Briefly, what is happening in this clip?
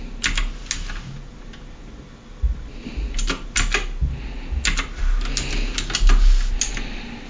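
Computer keyboard keys tapped in short clusters of a few strokes each, with pauses between, as keyboard shortcuts are entered.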